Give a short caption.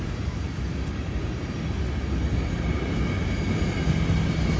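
Freight cars rolling past on a curve: a steady low rumble of wheels on rail.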